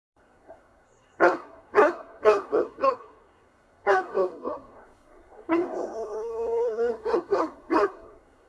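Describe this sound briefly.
Large dogs barking in rapid bouts of several deep barks each.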